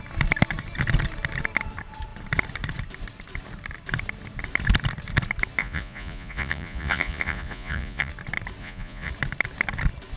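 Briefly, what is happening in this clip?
Mountain bike rattling down a rough dirt trail: tyres on dirt, with the chain and frame knocking over bumps in quick, irregular succession.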